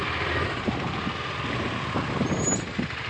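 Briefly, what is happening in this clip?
KTM 250 Adventure's single-cylinder engine running as the motorcycle rides a muddy off-road trail, heard from on the bike.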